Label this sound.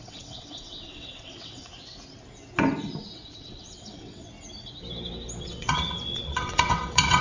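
kitchenware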